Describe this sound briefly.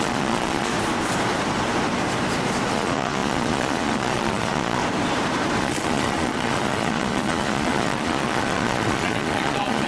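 Powered roller conveyors and sortation machinery running in a parcel warehouse: a steady, dense mechanical noise of rollers and moving parcels.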